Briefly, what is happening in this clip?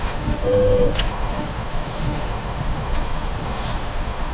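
A bird calling.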